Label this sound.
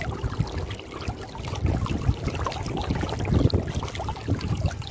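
stream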